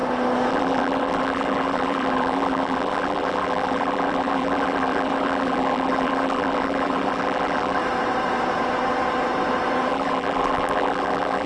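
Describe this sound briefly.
Cincinnati 2ML horizontal milling machine running its spindle at a steady speed, a constant pitched hum, while it spins an edge finder in a half-inch collet to locate the edge of the shaft.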